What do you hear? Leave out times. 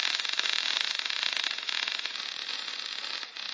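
Electric arc welding on steel tube.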